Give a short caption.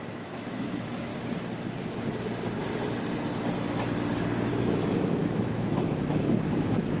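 Thai diesel railcar set passing close below.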